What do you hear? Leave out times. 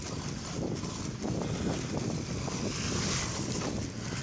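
Wind buffeting the microphone of a camera carried on a moving bicycle, over a steady low rumble and rattle from the tyres on brick paving.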